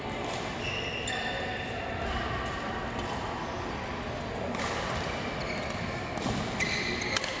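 Badminton rally: a few sharp racket strikes on the shuttlecock, the clearest about five seconds in and near the end, with short squeaks of court shoes on the hall floor between them.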